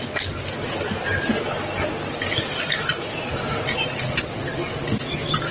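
Crushed honeycomb and honey being scraped by hand out of a steel pot into a cloth strainer: soft, sticky squelching with scattered small clicks.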